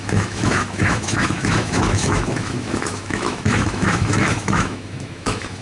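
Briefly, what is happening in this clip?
Hand wire whisk stirring shredded coconut into a thick, wet batter in a bowl: runs of quick scraping and clicking strokes against the bowl.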